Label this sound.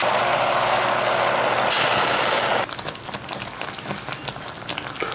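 frying meat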